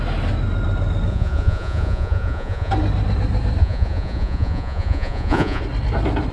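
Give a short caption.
Diesel engine of a compact excavator running steadily under load while it lifts and sets a concrete box on chains.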